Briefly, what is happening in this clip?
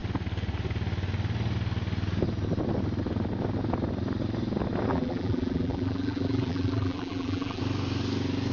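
A vehicle engine running steadily while driving over a rough, potholed road, with frequent knocks and rattles from the bumps.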